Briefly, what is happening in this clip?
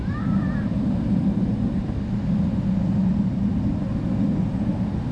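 Steady low engine and cabin noise heard from a window seat inside a Boeing 777-300ER, with its GE90 turbofans running.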